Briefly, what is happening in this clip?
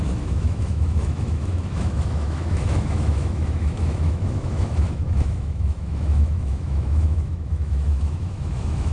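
KTM-19 tram heard from inside the passenger car while it runs between stops: a steady, loud low rumble of the running gear on the rails, with a few louder swells now and then.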